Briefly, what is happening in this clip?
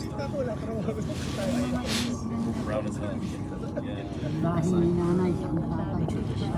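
Low murmur of voices from a small outdoor gathering over a steady low rumble, with a few sharp clicks.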